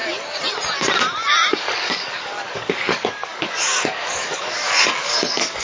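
Aerial fireworks going off in an irregular run of sharp bangs and crackles, with people's voices and exclamations from the watching crowd in between.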